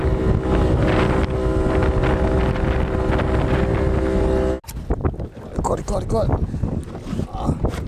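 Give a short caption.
Motor of a small fishing boat running steadily at speed, with wind buffeting the microphone and water rushing past.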